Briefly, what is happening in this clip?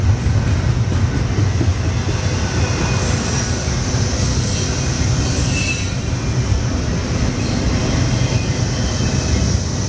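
Double-stack intermodal freight train rolling past close by.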